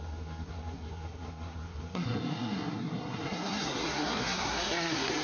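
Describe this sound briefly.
A drag-racing car's engine under full throttle.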